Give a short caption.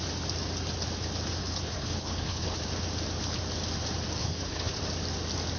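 Boat under way: a steady engine drone with a constant rush of wind and water.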